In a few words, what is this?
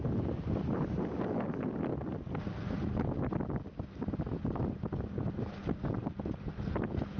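wind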